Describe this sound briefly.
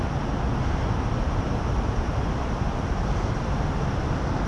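Steady outdoor background noise: an even rush with no distinct sounds standing out.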